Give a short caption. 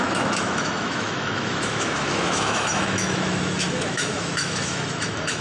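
Steady road-traffic noise, with a few light metallic clicks from a cross-shaped lug wrench working on a car's wheel nuts.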